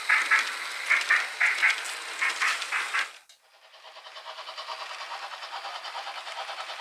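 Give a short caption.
H0 model train coaches rolling past, their wheels clicking over the rail joints in quick regular pairs.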